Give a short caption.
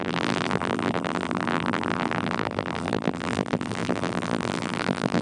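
Fireworks display: a continuous crackle of many small bursts with frequent sharp bangs throughout.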